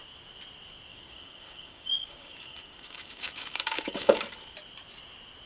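Raccoon pawing through a bowl of birdseed: a run of dry crackles and clicks of seed shifting for about two seconds past the middle, over a steady high chirring of crickets.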